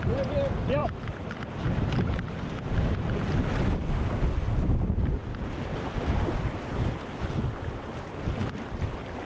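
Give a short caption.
Whitewater rapids rushing and churning around a canoe as it runs through them, steady and loud, with heavy wind buffeting on the microphone.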